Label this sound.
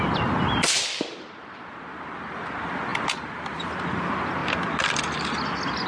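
rifle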